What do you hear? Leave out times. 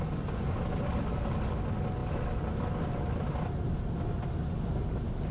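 Cessna 337 Turbo Skymaster's twin push-pull piston engines running steadily at low power as the plane taxis on the ground after landing, heard as a constant low rumble from the cabin.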